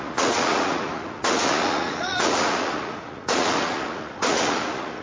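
Gunshots in an indoor shooting range, five evenly spaced shots about a second apart, each one sharp and then ringing out in the enclosed range.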